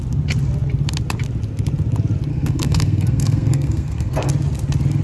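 Open wood fire crackling, with many sharp pops scattered through it, over a steady low rumble.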